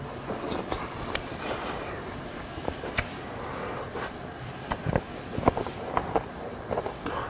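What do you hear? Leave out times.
Close-up eating sounds: a man chewing pieces of boiled chicken.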